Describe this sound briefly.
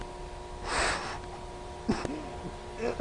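A steady, low electrical hum of several tones, with two short high beeps.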